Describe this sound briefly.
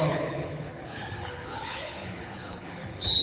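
Gym sounds of a volleyball rally.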